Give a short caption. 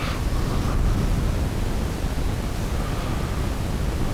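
Steady hiss of an open microphone's noise floor, with a few faint, brief soft sounds over it.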